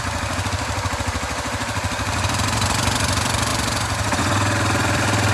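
ATV engine running with a rapid, even chug of firing pulses, getting louder about halfway through.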